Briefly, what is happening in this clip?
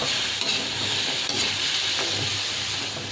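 Diced carrots and chayote sizzling in oil in a steel wok while a metal spatula stirs and tosses them, with a few sharp scrapes and clicks of the spatula against the pan.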